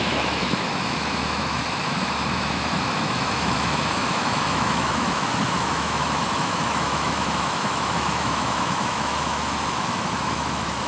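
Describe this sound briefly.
Jetboil backpacking stove's gas burner running with a steady rushing roar.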